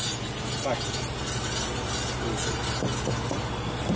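Steady low hum and hiss of idling vehicles, with several short, sharp knocks in the last second and a half.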